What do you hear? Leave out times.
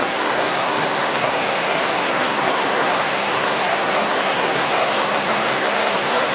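Waterfall.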